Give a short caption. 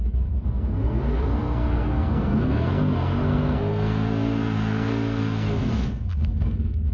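Drag race car's engine heard from inside the cockpit, running with a heavy low rumble and revved up and down several times.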